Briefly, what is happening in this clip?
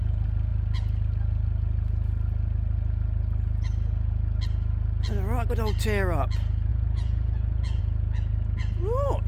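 Coots squabbling on the water, giving three short bursts of honking calls spread through, over a steady low rumble.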